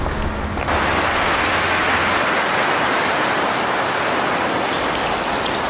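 Steady rain hiss that comes in suddenly about half a second in, with scattered faint drop ticks later on, while a low rumble fades away at the start.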